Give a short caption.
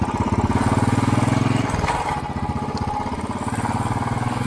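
Royal Enfield Classic 500's single-cylinder engine thumping through a Hitchcock's aftermarket exhaust pipe. It runs at low revs for a while.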